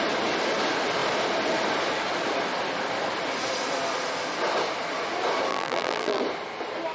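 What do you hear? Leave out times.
Electric commuter train running through a tunnel, heard from the driving cab: a steady rolling rumble of wheels on rail with a whine that slowly shifts in pitch and a few sharp clicks.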